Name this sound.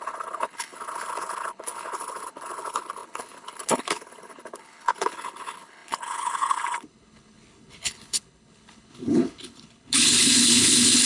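cordless drill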